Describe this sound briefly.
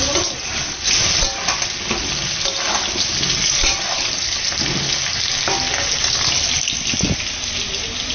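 Potato chunks frying in hot oil in a kadai on a gas stove: a steady sizzle.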